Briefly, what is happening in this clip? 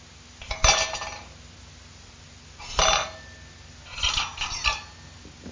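Metal push rods clinking as they are handled and set down while their ends are being greased.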